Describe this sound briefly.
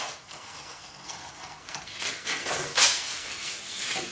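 A large sheet of paper being cut with scissors and handled.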